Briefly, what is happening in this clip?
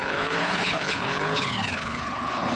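Drift cars' engines revving up and down as the drivers work the throttle mid-slide, with tyres squealing as they spin.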